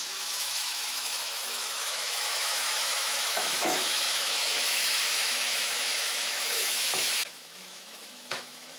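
Water from a kettle poured into a pan of carrot strips frying in oil, hitting the hot oil with a loud, steady sizzle and hiss that builds up and then stops abruptly about seven seconds in. A knock about four seconds in and a short click near the end.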